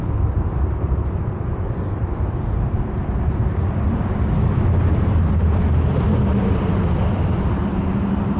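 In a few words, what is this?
engine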